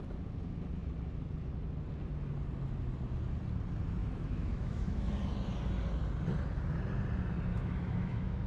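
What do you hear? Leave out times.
Steady road traffic and rushing air heard from a moving bicycle.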